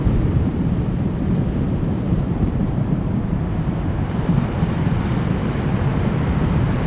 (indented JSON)
{
  "title": "南田海岸親水公園, 達仁鄉, Taiwan - the waves",
  "date": "2018-03-23 10:13:00",
  "description": "Sound of the waves, Rolling stones, wind\nZoom H2n MS+XY",
  "latitude": "22.28",
  "longitude": "120.89",
  "altitude": "2",
  "timezone": "Asia/Taipei"
}